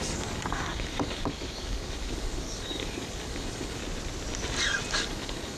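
Open-air river ambience: a steady rushing haze with a low rumble, as of wind on the microphone. Two sharp clicks come about a second in, and a bird calls briefly a couple of times near the end.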